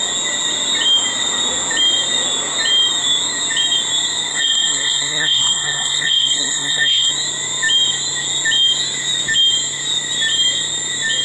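Night chorus of calling insects: a steady high-pitched trilling, with a short chirp repeating about twice a second, over a faint steady low hum.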